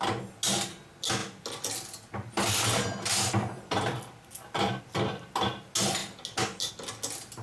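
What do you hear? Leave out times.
Aristocrat Elite mechanical reel slot machine being played.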